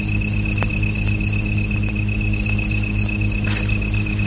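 Crickets chirping in quick short pulses, about four a second, over a steady low hum.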